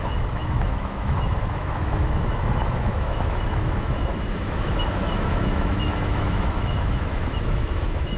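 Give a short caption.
A vehicle driving along an unsealed dirt road, with steady low tyre-and-road rumble and rattling.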